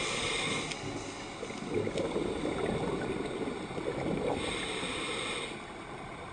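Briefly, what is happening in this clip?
Scuba diver's regulator breathing heard underwater.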